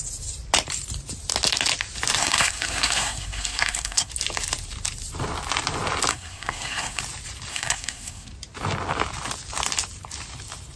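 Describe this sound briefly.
Hands squeezing and crushing crumbled chalk chunks in a glass bowl: continual soft crunching and crumbling, broken by sharp cracks at irregular intervals as pieces snap.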